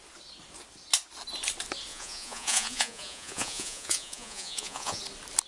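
Irregular sharp knocks and rustles close to the microphone, with birds chirping in the background.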